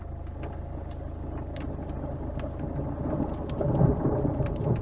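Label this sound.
thunder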